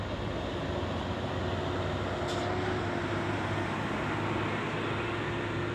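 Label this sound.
truck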